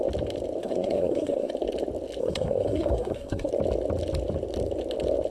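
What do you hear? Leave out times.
Underwater noise picked up by a hydrophone: a repetitive pulsing hum that keeps going without a break, with irregular low thumps beneath it, the kind of repetitive noise heard just below the surface near the pier.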